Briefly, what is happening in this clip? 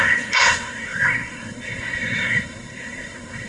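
Hands working hair and elastic hair ties into a ponytail: soft rustling.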